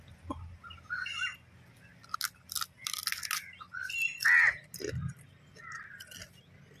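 Crisp cracking and crunching of sea crab shell as it is bitten and chewed, in quick clicks for about a second. About four seconds in, a crow caws once loudly.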